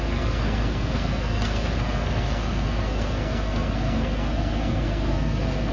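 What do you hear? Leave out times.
Thaco Forland FC950 4WD truck's diesel engine running steadily under a heavy load of acacia logs as it crawls up a muddy forest track.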